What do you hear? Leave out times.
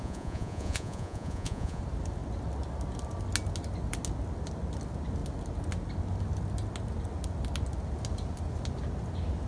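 Twigs and sticks burning in a small metal grill bowl, crackling with irregular sharp pops and snaps over a low steady rumble.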